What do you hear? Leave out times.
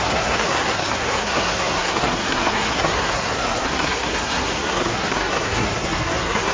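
Heavy hailstorm: hailstones pelting down steadily in a loud, dense hiss.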